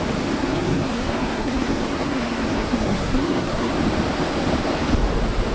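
Waterfall pouring down onto rocks close by: a steady rush of falling water. A low rumble joins it near the end.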